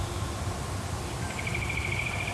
Soundscapes > Nature
Various Birds - Includes Northern Flicker, Red-bellied Woodpecker, and Distant Mourning Dove
An LG Stylus 2022 was used to records three different birds, as shown in the title. The red-bellied woodpecker starts at 0:07.
bird, birds, birdsong, dove, flicker, mourning, nature, woodpecker